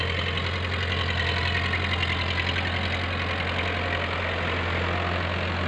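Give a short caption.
Powertrac Euro 55 tractor's diesel engine running steadily under load as it drives a rotavator through a flooded paddy, with a broad wash from the blades churning mud and water.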